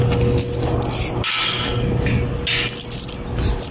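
Metallic jangling and clinking, with sharp rattles about one and a half and two and a half seconds in, over a steady low hum.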